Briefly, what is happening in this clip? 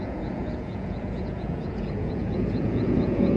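Steady outdoor background rumble of distant engines.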